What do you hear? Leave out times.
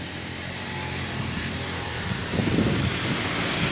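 Road traffic passing.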